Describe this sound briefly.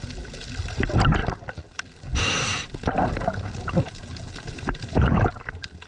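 Scuba diver breathing through a regulator underwater.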